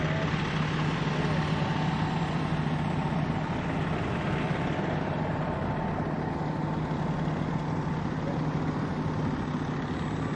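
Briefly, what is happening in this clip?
Fire trucks' diesel engines running steadily.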